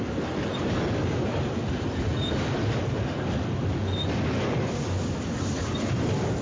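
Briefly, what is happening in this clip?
Double-stack intermodal freight cars rolling past close by, with wheel clatter and heavy rumble. This gives way to an approaching CSX freight train, led by a GE C40-9W locomotive, sounding its multi-chime air horn over a low engine rumble: long, long, short.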